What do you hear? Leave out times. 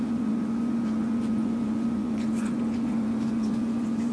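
Steady low mechanical hum of a room appliance, even in level throughout.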